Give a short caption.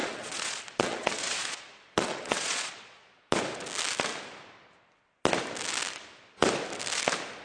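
Sunburn two-stage gold fireworks battery firing shot after shot.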